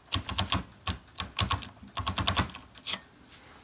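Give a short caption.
Key blank in an impressioning grip being rocked and twisted in the keyway of an old Corbin wafer padlock.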